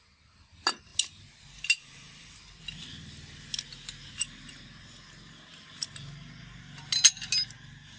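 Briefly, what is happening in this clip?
Scattered metallic clicks and clinks as a restored pipe cutter, with its brass T-handle and threaded steel spindle, is handled and assembled.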